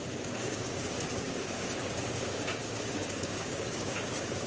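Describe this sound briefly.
Rice harvesting machine's engine running steadily, with no change in level.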